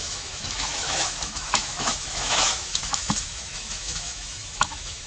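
Dry leaf litter rustling and crackling as a young macaque handles fruit on the ground. A few sharp clicks stand out, the loudest near the end.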